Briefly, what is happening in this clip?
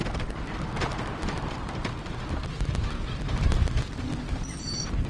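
Wind buffeting and road rumble picked up by a bicycle-mounted camera while riding, a steady low rumble with many small clicks and knocks.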